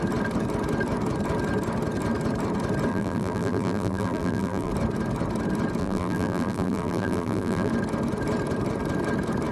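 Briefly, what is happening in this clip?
Steam traction engine running steadily, with constant mechanical clatter and a steady high whine.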